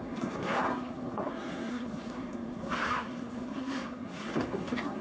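Wooden spoon stirring a thick, wet mixture of shredded chicken, spinach and ricotta in a large bowl: a few soft squelches about a second apart, over a low steady hum.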